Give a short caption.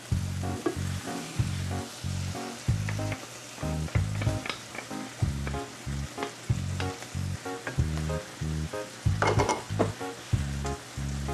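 Chopped bell peppers and onion sizzling steadily in butter in a nonstick frying pan, with a wooden spatula scraping and tapping against the pan as they are stirred.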